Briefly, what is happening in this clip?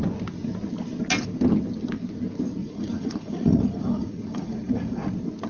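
Metal spoon stirring rambutan pieces and spices in boiling water in an aluminium pot.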